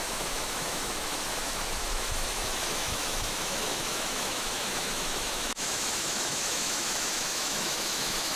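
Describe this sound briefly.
Waterfall pouring off a rock overhang and splashing into a pool.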